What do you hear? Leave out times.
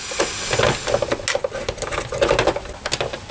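Hand screwdriver driving a screw into a plastic stereo casing: a run of small irregular clicks and scrapes.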